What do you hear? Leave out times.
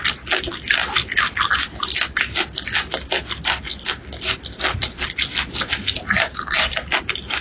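Close-miked eating sounds: a steady patter of wet, sticky clicks as fingers squish and gather curry-soaked rice, mixed with chewing and mouth sounds.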